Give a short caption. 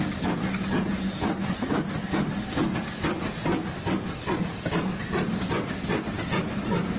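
A Great Western steam locomotive with coaches passes close by.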